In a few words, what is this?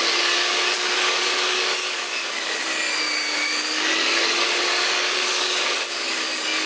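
table saw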